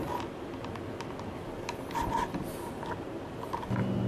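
Thread being pulled tight through leather while hand-stitching a holster: soft rasps with a few light clicks.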